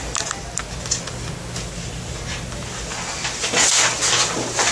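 Small sharp metal clicks of suture scissors and forceps snipping and pulling out stitches from a foot: four quick clicks in the first second, then a cluster of softer snips and scrapes near the end.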